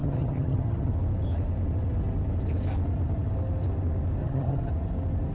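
A vehicle driving on the road, heard as a loud, steady low rumble of engine and road noise.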